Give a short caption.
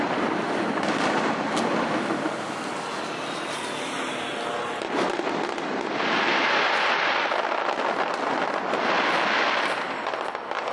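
Fireworks crackling overhead.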